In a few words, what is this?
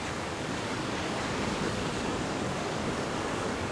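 ocean waves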